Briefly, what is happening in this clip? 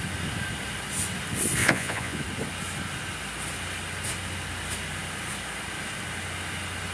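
Steady low hum of idling machinery, like a diesel engine running.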